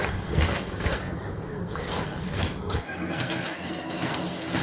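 Bare hands squeezing and tossing cabbage coated in chili paste in a pot, making faint, irregular wet squishes.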